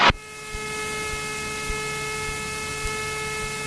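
Steady electrical hum with a high whine of several even tones, and faint low ticks about twice a second. The aircraft's engine itself is not plainly heard.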